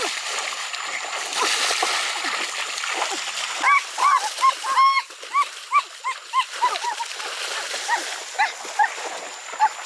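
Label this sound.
water splashing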